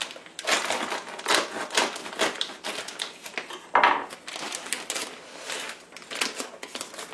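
Vacuum-seal plastic bag crinkling and crackling in quick, irregular clicks as it is slit with a knife and pulled open, with a louder rustle about three and a half seconds in.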